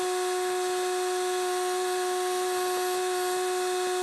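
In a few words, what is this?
motor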